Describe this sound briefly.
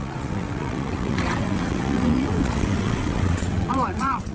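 Busy street ambience: motor-vehicle engine noise with a steady low hum throughout, and scattered voices of people nearby.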